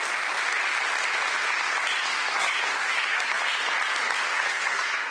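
Audience applauding steadily, dying away quickly near the end.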